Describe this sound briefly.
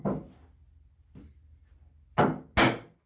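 Irregular wooden knocks and clunks on a workbench: a steel holdfast is struck down into the bench to clamp a board, and wooden blocks and tools are set down on the bench.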